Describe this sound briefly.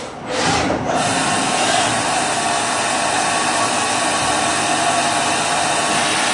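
LMW JV Kraft vertical machining centre with a 5-axis trunnion table running a machining job.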